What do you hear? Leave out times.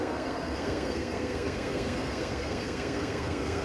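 Freight locomotive's multi-chime air horn sounding four blasts, long, long, short, long, the grade-crossing signal, as the train comes up and passes. Between and after the blasts the locomotive and a string of boxcars and tank cars roll by with a steady rumble and wheel clatter on the rails.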